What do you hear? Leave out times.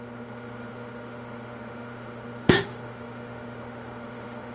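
Microwave oven running with a steady hum while watch batteries in a glass jar inside it burst.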